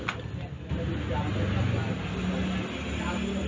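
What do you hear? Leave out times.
Hands handling cardboard packaging.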